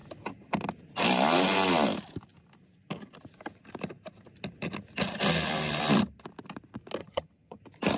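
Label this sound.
power driver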